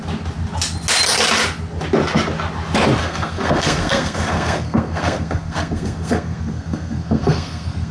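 Irregular small clicks, taps and rustles of hands working small metal hardware and pliers against a foam RC airplane's struts, with a louder scraping rustle about a second in. A faint steady low hum sits underneath.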